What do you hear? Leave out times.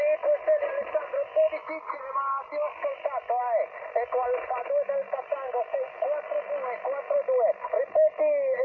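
A distant amateur station's voice coming in over a portable QRP transceiver's speaker: thin, narrow speech over steady band hiss.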